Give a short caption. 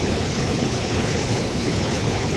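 Steady running noise of a Rusich (81-740/741) articulated metro train, heard from inside the passenger car as it travels between stations: an even rumble of wheels and running gear on the track.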